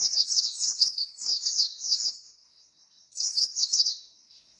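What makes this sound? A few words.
white-eye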